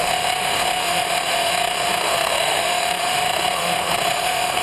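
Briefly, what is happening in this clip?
Electric motors and propellers of a multirotor tricopter whining steadily in flight, heard from its onboard camera.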